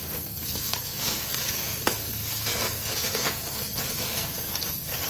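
Plastic wrapping rustling and crinkling as packs of new clutch discs are handled and unwrapped, with one sharper click about one and a half seconds in. A steady low hum runs underneath.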